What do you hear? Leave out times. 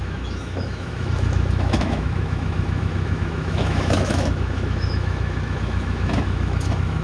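Fishing boat's engine running steadily with a low hum while octopus pots are hauled aboard.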